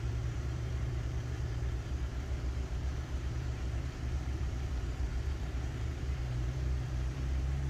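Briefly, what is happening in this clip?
Bucket truck's engine running steadily near idle, its speed stepping down and back up a few times.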